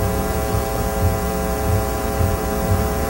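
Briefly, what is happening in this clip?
A faint steady hum.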